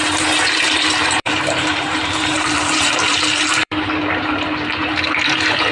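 Sabudana vadas deep-frying in hot oil in a steel pan: a steady sizzle of bubbling oil. Brief drop-outs break it about one and three and a half seconds in.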